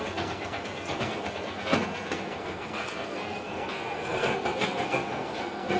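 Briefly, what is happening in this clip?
Steady din of a busy small eatery: a dense clatter of fine clicks and ticks.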